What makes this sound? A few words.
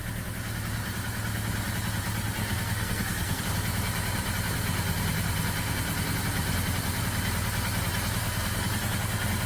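motorcycle engine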